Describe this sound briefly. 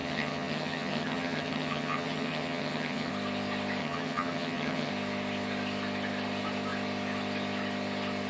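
Steady hum of running aquarium equipment, with a faint crackling fizz of air bubbles streaming up from bubble wands.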